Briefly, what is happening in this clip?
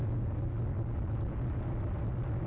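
Steady, loud low rumble picked up by an outdoor webcam microphone, unchanging in level, with no distinct calls or knocks.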